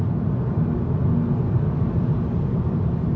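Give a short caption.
Steady hum of a car cruising at highway speed, heard from inside the cabin: tyre, engine and road noise.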